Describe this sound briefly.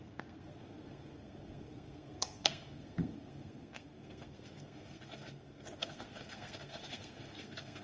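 Glass muller grinding pigment paste in circles on a glass slab: a soft, steady scraping, broken by about a dozen scattered sharp clicks of glass on glass.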